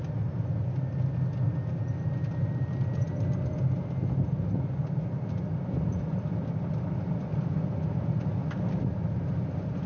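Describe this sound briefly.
Steady low rumble of a moving vehicle, heard from on board.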